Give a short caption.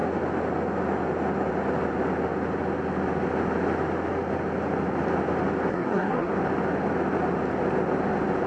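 Steady road and engine noise from a Chevrolet Suburban flat-towing a Jeep Wrangler on a tow bar, heard at the rear hitch.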